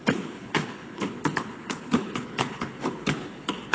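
A basketball being dribbled on a hard court, bouncing about twice a second in a steady rhythm.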